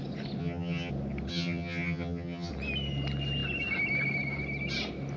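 Several cats chewing and smacking as they eat from a shared tray of food, with a steady low hum underneath. About halfway through, a thin high whistle lasts for around two seconds.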